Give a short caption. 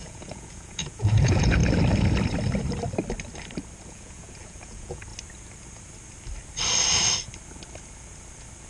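Underwater sound of a diver breathing through a regulator.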